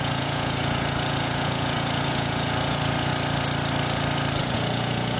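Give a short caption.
Briggs & Stratton engine on a pressure washer starting at once and running steadily under load, with a loud hiss from the water spray. It holds its speed without surging now that the carburetor's float needle and seat have been replaced.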